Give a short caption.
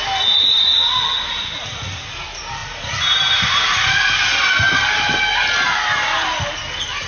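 Busy volleyball gym sounds: sneakers squeaking on the hardwood floor and balls thudding and bouncing during a rally. A constant din of spectator and player voices echoes in the large hall.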